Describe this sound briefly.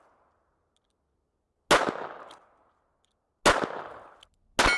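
Seven shots from a Smith & Wesson Model 43C .22 LR revolver.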